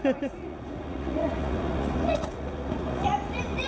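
A woman laughs briefly at the start. Then a steady rush of water churning in a stingray touch tank runs on, with a few short bursts of children's voices over it.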